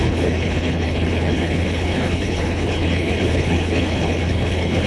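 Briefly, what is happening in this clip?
Cessna light plane's piston engine and propeller running steadily in flight, a constant low drone heard from on board.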